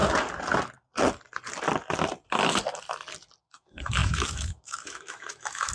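Clear plastic wrapping around a clutch pressure plate crinkling and tearing as it is pulled and cut off, in irregular bursts. A couple of duller handling knocks come about four seconds in and near the end.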